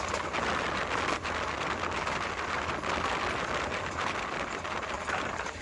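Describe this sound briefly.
Steady rushing, rattling noise of a moving vehicle, with many small clicks and knocks throughout.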